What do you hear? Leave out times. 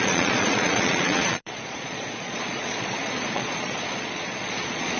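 Steady rushing noise of a small forest stream, with a steady high hiss over it.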